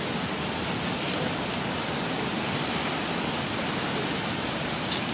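Steady, even hiss of outdoor background noise, with a couple of faint clicks about four and a half seconds in.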